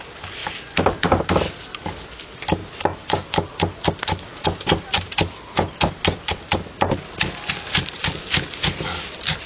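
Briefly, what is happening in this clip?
Cleaver chopping spring onions on a wooden cutting board.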